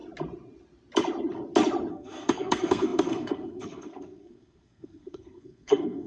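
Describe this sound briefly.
A metal spoon tapping a metal slinky taped to a plastic cup, which sounds out laser-gun-like zaps.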